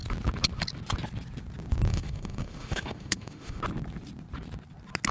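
Scattered clicks, knocks and rustles, a few a second and irregular, of hands pulling twine and burlap off a tree's root ball.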